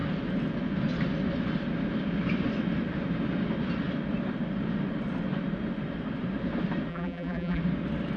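Freight train of tank wagons rolling away along the track: a steady rumble of wheels on rails, with a few faint clicks from the wheels.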